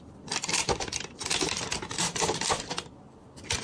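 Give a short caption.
Hard plastic parts of a Konami Sazer-X DX Magna Beet robot toy clicking as hands move and handle it: a rapid, irregular run of small clicks.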